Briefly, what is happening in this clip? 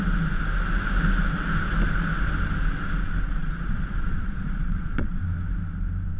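Ford F-350 pickup truck driving on a rural road: steady engine and tyre rumble.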